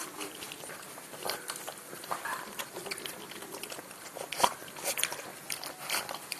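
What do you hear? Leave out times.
Four-week-old Alaskan Malamute puppies eating from a shallow bowl, one of their first meals besides their mother's milk: faint, irregular smacking and chewing clicks.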